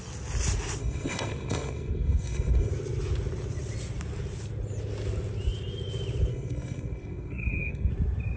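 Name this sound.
outdoor ambience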